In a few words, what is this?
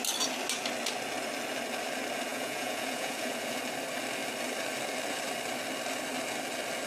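fire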